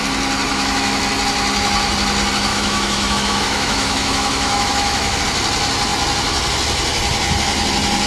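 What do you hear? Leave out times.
Heavy truck's diesel engine idling with a steady hum.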